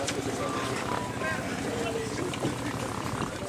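Enduro motorcycle engines running, a steady low pulsing throughout, with people's voices over them.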